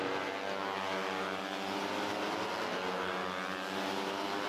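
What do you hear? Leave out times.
Several racing underbone motorcycles go through a fast corner. Their engine notes overlap, falling in pitch as the riders brake and rising again as they accelerate out.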